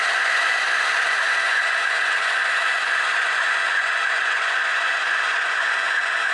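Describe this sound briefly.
H0-scale model diesel locomotives running on the layout: a steady whir of the electric motors and gears with the rattle of the wheels on the track.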